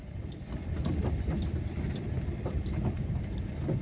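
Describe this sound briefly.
Cabin noise of a Daihatsu Ayla driving slowly over a rough dirt road: a low rumble of tyres and engine with scattered knocks and rattles from the uneven surface.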